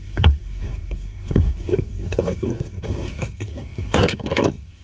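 Flathead screwdriver prying at the plastic dashboard air vent of a 2015+ Subaru WRX: irregular scraping and clicking of the metal tip against the plastic trim, with a louder burst of clicks and rattling about four seconds in as the vent is worked loose.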